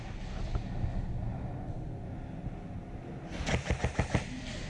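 Airsoft gunfire: a quick burst of sharp, rapid cracks about three and a half seconds in, over a steady low background hum.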